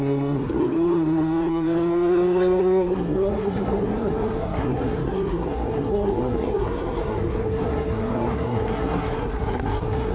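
Kawasaki ZX25R's 250 cc inline-four engine pulling under throttle while riding, heard from on the bike with wind rush. The engine note climbs slowly in pitch and dips briefly three times: about half a second in, around the middle and near the end.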